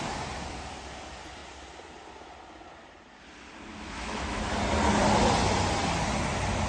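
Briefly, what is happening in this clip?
Two passenger trains passing through the station at speed, one after the other.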